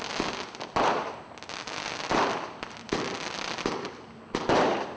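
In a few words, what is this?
firework cake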